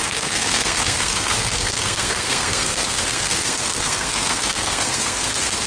rain running down house wall like a waterfall.
recorded june 22nd, 2008, around 10 p. m.
project: "hasenbrot - a private sound diary"